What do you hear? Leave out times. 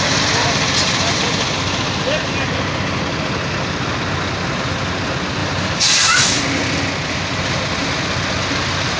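Garbage compactor truck's diesel engine running steadily.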